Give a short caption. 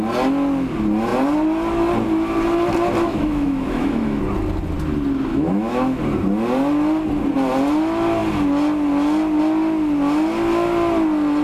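BMW 320i E30 rally car's straight-six engine heard from inside the cabin, revving hard under load. Its pitch rises in repeated pulls that break off with sudden drops at gear changes and lifts, with stretches held at steady revs.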